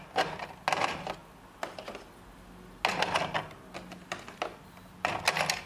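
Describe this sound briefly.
Plastic clipper attachments and a white packaging tray being handled and set in place: a string of irregular clicks, taps and rustles.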